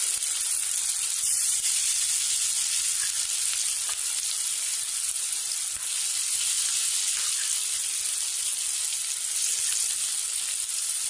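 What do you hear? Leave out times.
Marinated chicken pieces with an egg-and-cornflour coating sizzling in hot oil in an aluminium wok.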